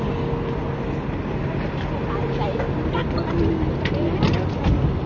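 A parked tour bus's engine idling with a steady low rumble while people talk over it, and a few short knocks in the second half.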